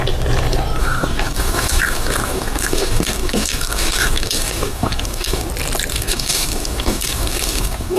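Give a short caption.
Close-miked chewing and sharp mouth clicks of a person eating rice mixed with moong dal and fried okra by hand. A low rumble runs underneath for much of the first two-thirds.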